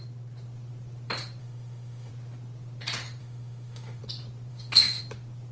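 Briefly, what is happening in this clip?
A small clear plastic cup knocked and set down on a bathroom countertop by an African grey parrot: about half a dozen light, separate clacks.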